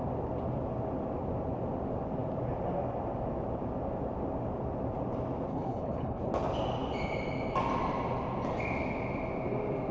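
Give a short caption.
Badminton rally on an indoor court.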